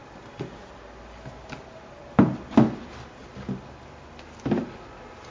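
Handling of a sneaker and its cardboard shoebox: a few short, dull knocks and rubs, the loudest two close together about two seconds in, as the shoe is set down on the box lid.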